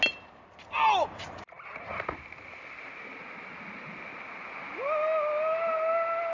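A batting-cage bat cracks against a ball, followed by a short cry that falls in pitch. Then comes a steady hiss of water spraying over a backyard water slide, with a person letting out one long held yell near the end.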